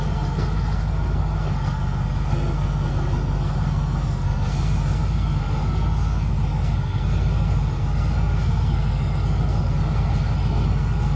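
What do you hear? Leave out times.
Off-road rock-crawling rig's engine running under load.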